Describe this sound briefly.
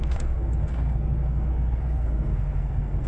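Scania truck's diesel engine running steadily, a deep drone heard from inside the cab.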